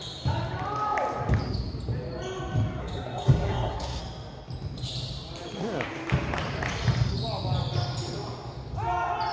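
Basketball bouncing on a hardwood gym floor amid players' and spectators' voices, echoing in a large gymnasium.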